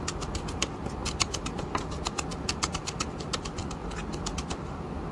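Chef's knife mincing red chili on a wooden cutting board: rapid, even chopping taps of the blade on the board, stopping near the end.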